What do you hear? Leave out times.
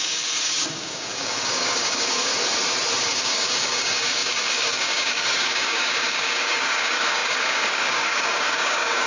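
CNC plasma torch cutting a steel tube.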